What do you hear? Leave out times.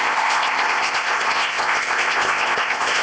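Theatre audience applauding loudly and steadily, a dense crowd clapping.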